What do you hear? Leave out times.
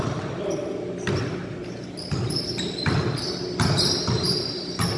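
Basketballs bouncing on a hard court floor.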